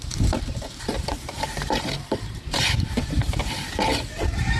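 Long thin wooden rolling pin working flatbread dough on a floured wooden board: rubbing and scraping with irregular light wooden knocks, and a brief swish about three seconds in.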